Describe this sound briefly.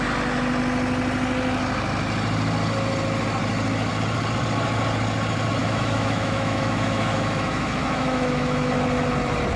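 JCB Model 4 backhoe loader's diesel engine running steadily while the backhoe digs.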